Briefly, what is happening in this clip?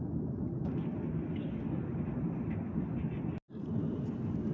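Steady cabin noise of a jet airliner in cruise, from a window seat beside the turbofan engine: an even, deep rush of engine and airflow.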